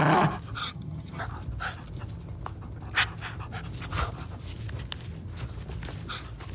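Finnish Lapphund puppy panting in short, uneven breaths while playing tug with a rope toy, with one loud half-second vocal sound from the dog just after the start.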